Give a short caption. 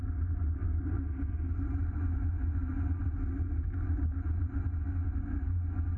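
Steady wind rush buffeting a camera microphone, with road noise, while riding at speed along the open road; a heavy low rumble that never lets up.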